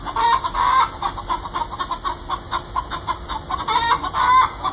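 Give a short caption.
Hens cackling.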